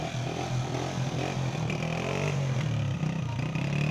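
Honda motorcycle engine running steadily, which the owner says is fed with HHO gas from a homemade water-electrolysis generator instead of petrol.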